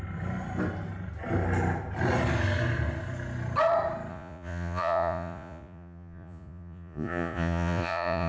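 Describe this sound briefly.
A tiger growling and roaring through a TV's speakers.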